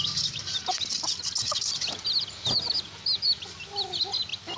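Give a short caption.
Aseel chicks peeping continuously in short, high cheeps while they peck at grain, with scattered light taps and a few low clucks from an Aseel hen.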